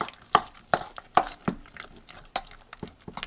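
A utensil stirring a thick cream cheese and pecan mixture in a stainless steel bowl. It clacks and scrapes against the metal in irregular clicks, several a second, the sharpest about a second into the stirring.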